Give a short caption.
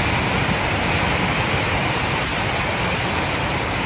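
Strong storm wind blowing, buffeting the microphone with low rumbling gusts over a steady rushing hiss.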